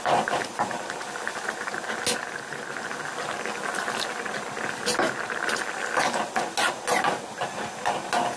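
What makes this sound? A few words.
stirring pan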